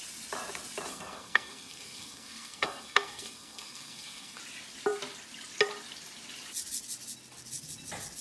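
A wooden spatula scrapes stir-fried okra out of a coated frying pan onto a ceramic plate, with a few sharp knocks and clinks of pan and spatula against the plate. Near the end comes a quick, light rattling as sesame seeds are shaken out of a shaker bottle.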